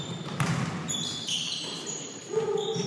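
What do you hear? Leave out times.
A basketball bouncing on a hardwood gym floor during play, many scattered thuds, with many short high squeaks from sneakers on the court.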